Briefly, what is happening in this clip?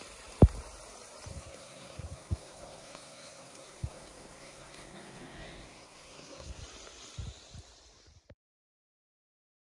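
A small rain-fed trickle of water running over rocks and leaf litter, a steady flowing sound.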